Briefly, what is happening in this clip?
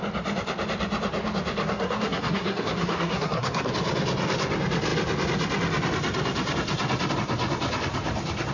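Steam locomotive working hard as it passes.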